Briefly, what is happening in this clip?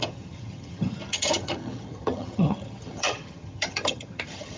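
Hand ratchet wrench clicking in several short runs of rapid clicks, with single sharp metallic clinks between, as the U-bolt nuts clamping a leaf spring are tightened.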